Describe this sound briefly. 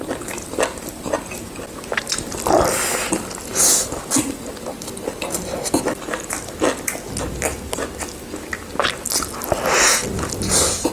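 A person chewing and biting into food close to the microphone, with many small sharp clicks and crunches.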